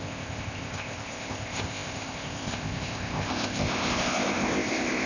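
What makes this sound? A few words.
ocean waves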